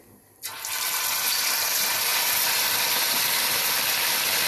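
Marinated, paste-coated chicken pieces deep-frying in hot oil in a wide uruli pan. The sizzle breaks out suddenly about half a second in as the pieces go into the oil, then runs on as a steady, dense frying hiss.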